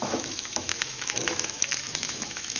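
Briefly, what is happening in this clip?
Oil sizzling and crackling in a frying pan as cashews, almonds, onion chunks and green chillies fry, growing slowly louder.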